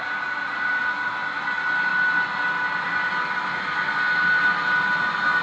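Model train running on the layout track: a model locomotive hauling passenger coaches, its motor giving a steady whine over the hiss of wheels on rail, growing gradually louder as it passes.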